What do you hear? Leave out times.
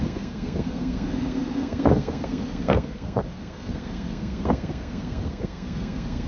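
Wind buffeting the microphone in frequent sharp gusts over the steady rush of a large ferry's churning wake.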